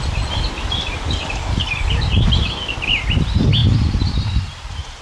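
Small songbirds chirping and singing in a pine and birch wood, many short overlapping phrases. Under them is a low, uneven rumble that fades out near the end.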